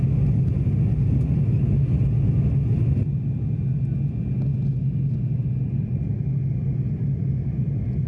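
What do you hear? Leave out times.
Jet airliner cabin noise during the climb: a loud, steady rumble of engines and airflow.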